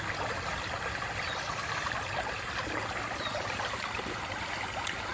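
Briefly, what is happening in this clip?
Shallow stream trickling steadily over rocks.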